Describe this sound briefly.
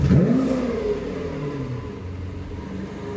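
Lamborghini Aventador Superveloce's 6.5-litre naturally aspirated V12 starting up: a brief quiet starter whir.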